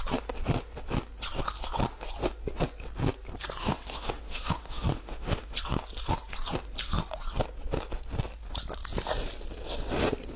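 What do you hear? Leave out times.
A person biting and chewing ice, with rapid, repeated crunches close to the microphone.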